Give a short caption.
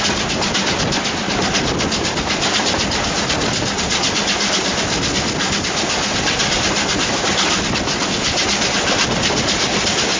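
Steam train hauled by South Australian Railways 620-class Pacific locomotive 621 running up a grade, a loud, steady mix of locomotive and rolling wheel-on-rail noise.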